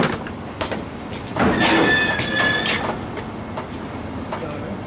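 Metal roller door rolling, rattling along with a steady squeal for about a second and a half, starting a little under two seconds in.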